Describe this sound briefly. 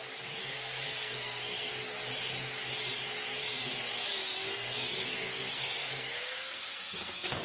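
Corded angle grinder with a wire wheel scrubbing rust and dirt off steel corn head parts, a steady motor whine over a rasping scrub.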